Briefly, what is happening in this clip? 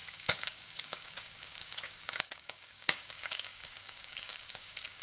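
A steady crackling hiss dotted with many sharp pops and clicks, like food frying.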